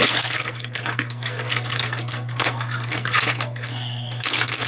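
Clicks and clatter of computer parts, including RAM modules, being picked up and set down on a workbench, with a denser rattle a little after four seconds in. A steady low hum runs underneath.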